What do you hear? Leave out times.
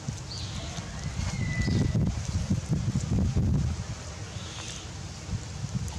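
Wind buffeting the microphone in uneven gusts, a low rumble that swells and eases.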